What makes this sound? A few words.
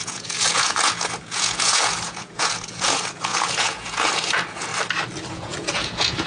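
tissue paper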